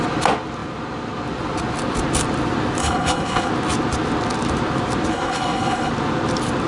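Chef's knife cutting through a raw cabbage wedge on a plastic cutting board, with one sharp knock about half a second in, then light, crisp slicing clicks. A steady hum of kitchen ventilation runs underneath.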